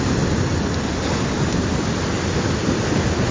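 Steady wash of ocean surf breaking on a sandy beach, mixed with wind rumbling on the phone's microphone.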